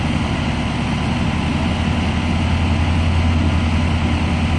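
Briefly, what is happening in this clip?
Yaesu G-5500 antenna rotator motors running, a steady low electric hum as they drive the satellite antenna array.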